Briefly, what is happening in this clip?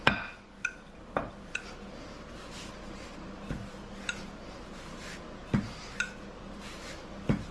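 Tapered wooden rolling pin being rolled back and forth over stacked pancake dough on a wooden cutting board.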